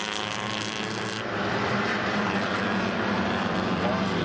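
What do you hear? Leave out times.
A field of small four-cylinder Hornet-class dirt track cars racing together, several engines revving up and down at once as they go through the turns.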